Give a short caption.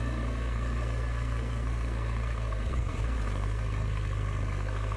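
BMW R1200GS motorcycle's boxer-twin engine running steadily.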